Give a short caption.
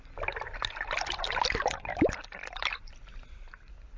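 Sea water splashing and sloshing around a GoPro action camera held at the surface.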